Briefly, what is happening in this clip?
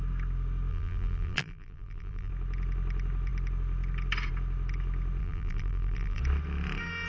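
Skid-steer loader's diesel engine running steadily, heard from the cab.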